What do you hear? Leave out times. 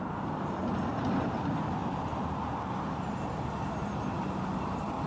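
A DAF CF lorry's diesel engine runs steadily as it drives toward the listener, with tyre noise on the road. There is an abrupt cut a moment in.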